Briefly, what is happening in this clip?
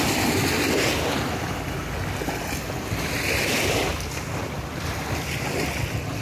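Small waves breaking and washing up a sandy shore.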